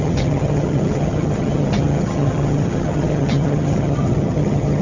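Steady roar of water pouring over a dam spillway and churning below it, with faint ticks now and then.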